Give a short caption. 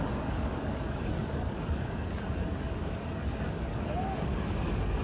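Busy city road traffic: cars, buses and trucks passing close by in a steady wash of noise.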